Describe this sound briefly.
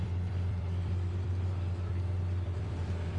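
Ford 8970 tractor's six-cylinder diesel engine running steadily under load, driving a four-row forage harvester as it chops corn. It is heard from inside the tractor cab as a continuous deep drone.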